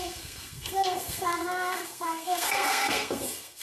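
Rustling and metal clatter of machine parts being unpacked from bubble wrap and a cardboard box, with a burst of it about three seconds in, under high-pitched voices, a child's among them.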